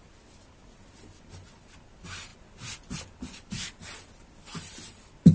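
Hands rubbing and smoothing folded cloth flat on a cutting table: a run of short swishing strokes, then one loud thump near the end.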